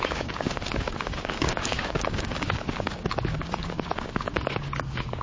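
A person running on dry, gravelly desert ground: a steady train of quick footfalls.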